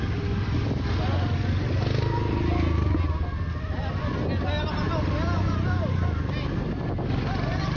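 Small motorcycle engine running close by, a steady low drone that eases off near the end, with people's voices over it.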